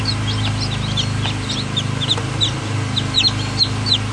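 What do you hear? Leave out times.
Chicks peeping: many short, high, falling peeps in quick succession, with a steady low hum underneath.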